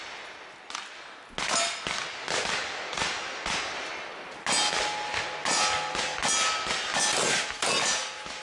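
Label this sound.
gunshots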